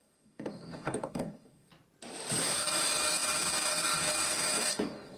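DeWalt 20V cordless drill/driver backing a screw out of the range's stainless steel panel. A few light knocks as the bit is set come first, then about two and a half seconds of steady motor whine that climbs in pitch as it spins up and stops suddenly near the end.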